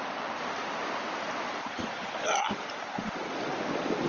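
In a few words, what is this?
river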